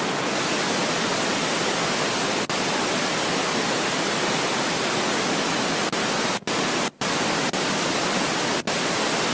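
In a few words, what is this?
static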